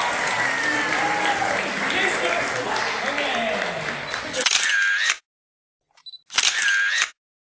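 Many children and adults chattering in a large hall. About four and a half seconds in, the sound cuts out to dead silence, broken by two camera-shutter clicks about a second and a half apart.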